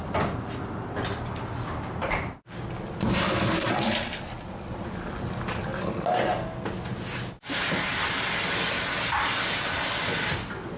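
Kitchen sounds at a stainless steel sink: dishes clinking, then a loud rush of water about three and a half seconds in as spaghetti is drained into a metal strainer. Later the tap runs with a steady hiss for about three seconds.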